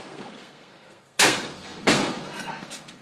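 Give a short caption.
Several rifle shots, each a sharp report with a short echo, coming in two pairs.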